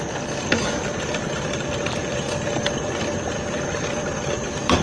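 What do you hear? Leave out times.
Pot of rice and water at a rolling boil, with a steady bubbling hiss.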